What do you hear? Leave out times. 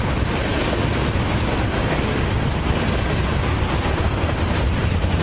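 Loaded crude oil tank cars of a long freight train rolling past: a steady heavy rumble of steel wheels on rail.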